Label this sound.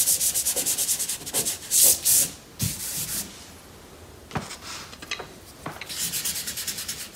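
charcoal on paper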